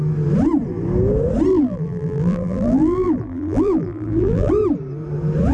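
FPV freestyle quadcopter's brushless motors, revving up and easing off about once a second as the throttle is punched and cut, with a rising and falling whine.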